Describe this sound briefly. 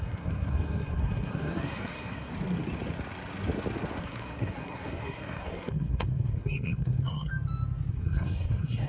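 Outdoor city sound from a run of short clips: traffic on a wide road and heavy wind buffeting the phone microphone as a deep rumble.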